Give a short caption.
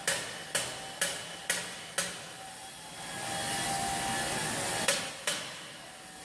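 Hammer blows on metal.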